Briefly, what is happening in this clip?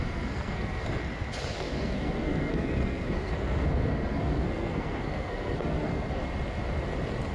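Steady low rumble of city street traffic mixed with wind buffeting the microphone.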